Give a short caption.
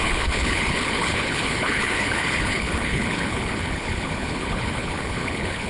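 Rushing river water around a whitewater kayak running a rapid, with water splashing over the bow.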